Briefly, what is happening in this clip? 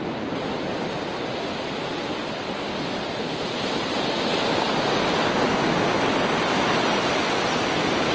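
Ocean surf washing onto a sandy beach, swelling and easing as the waves come in.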